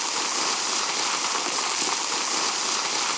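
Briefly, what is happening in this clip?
Fine sand trickling steadily through a glass hourglass, a dense, even hiss that does not change.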